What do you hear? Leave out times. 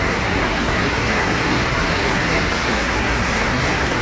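Floodwater churning and splashing around a passenger train moving through it, with wind buffeting the microphone.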